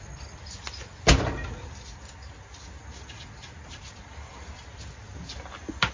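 A single solid thump about one and a half seconds in as a mass of steamed sticky rice is turned out onto a wooden tray, with a lighter knock near the end.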